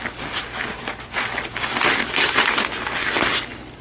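Packaging crinkling and rustling in irregular crackles as items are handled and pulled from a bag, dying down a little before the end.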